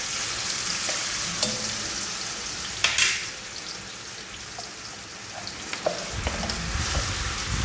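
Onion-tomato masala paste dropped into hot oil in a stainless steel kadai, sizzling steadily, with a brief louder burst about two and a half seconds in. Near the end a wooden spatula stirs the frying paste.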